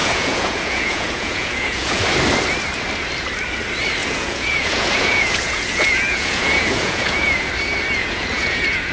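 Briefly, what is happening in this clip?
Sea surf and splashing water.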